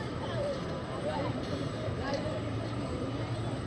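Steady low mechanical hum of a pendulum thrill ride's drive running as the ride starts to swing, with people's voices and chatter over it.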